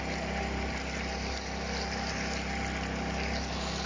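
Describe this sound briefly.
A small fishing boat's motor runs steadily under throttle with a low, even drone, and water rushes along the hull as the boat moves through a strong river current.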